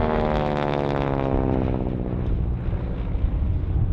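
North American Harvard's Pratt & Whitney R-1340 radial engine and propeller passing overhead, its pitch falling as it goes by and the sound fading over the last couple of seconds.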